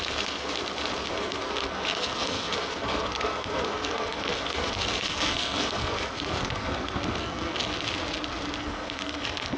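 Steady rolling noise with frequent crackling ticks throughout: tyres running over a rough asphalt path, with rattle from the moving camera.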